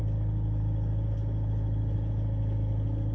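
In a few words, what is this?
machine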